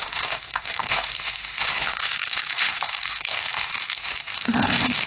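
Clear plastic packaging of a sheet of clear stamps crinkling and crackling as it is handled and flexed, a dense run of small crackles. A brief spoken "uh" near the end.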